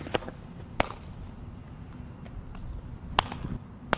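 Sharp leather pops of a softball smacking into gloves during pitching practice: four crisp smacks, the loudest about a second in and again about three and a half seconds in, as the pitch hits the catcher's mitt and the ball is caught again.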